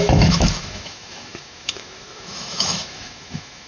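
Camera being picked up and repositioned by hand: bumps and rubbing on the body in the first second, then a few faint clicks as it is set down and settled.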